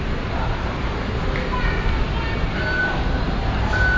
Jingan Station, Zhonghe Dist., New Taipei City - In Hall MRT station
In Hall MRT station
Sony PCM D50+ Soundman OKM II
New Taipei City, Taiwan, 26 May 2012